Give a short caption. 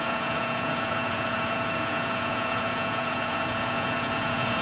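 Metal lathe running steadily, its motor and gears giving a whine of several steady tones.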